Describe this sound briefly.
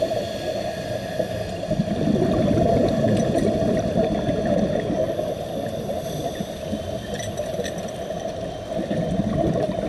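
Underwater bubbling and rushing water heard through a submerged camera, typical of a scuba diver's exhaled bubbles.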